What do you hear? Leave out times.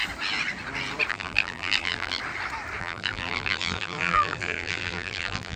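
A flock of Canada geese honking, with many overlapping calls.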